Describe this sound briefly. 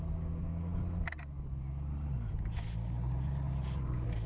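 Ferrari F40's twin-turbo V8 running at low revs as the car creeps along.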